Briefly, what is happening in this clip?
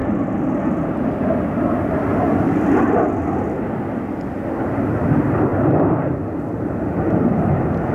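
Lockheed Martin F-35 Lightning II fighter's single turbofan engine, a loud continuous jet roar as the aircraft flies its display manoeuvres.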